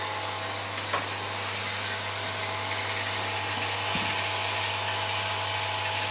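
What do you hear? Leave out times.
Laser marking line running: the steady hum of a vibratory bowl feeder under the even hiss of a fume extractor and cooling fans.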